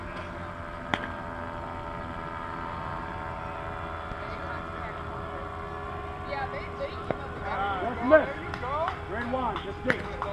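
Players' voices calling out across a softball field, louder in the last few seconds with one loud shout, over a steady background hum. A single sharp knock sounds about half a second in.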